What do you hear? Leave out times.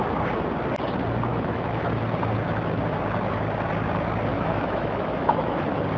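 Steady rumbling background noise, such as wind on the microphone or distant traffic, with three short knocks of a tennis ball struck by racquets.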